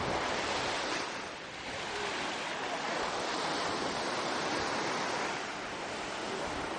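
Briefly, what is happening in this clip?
Sea surf breaking on a sandy beach.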